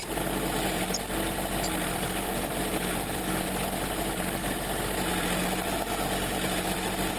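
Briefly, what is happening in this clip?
John Deere 770 compact tractor's three-cylinder diesel engine running steadily while the front loader bucket pushes snow.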